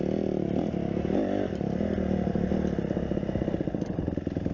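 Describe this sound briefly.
Honda motocross dirt bike engine, heard from on board, revving up and down again and again under riding load.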